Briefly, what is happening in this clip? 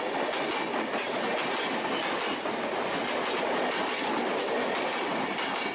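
A Bangladesh Railway WDM-3A diesel locomotive and its intercity passenger coaches passing at close range.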